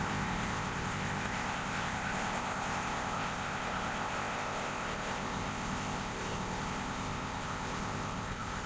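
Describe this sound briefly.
Suzuki Shogun 125 single-cylinder four-stroke engine being revved to bring it up to temperature. The engine note rises and falls in several slow swells.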